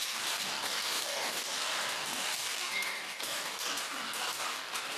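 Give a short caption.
Steel plate armour and weapons clashing in a full-contact armoured sparring bout.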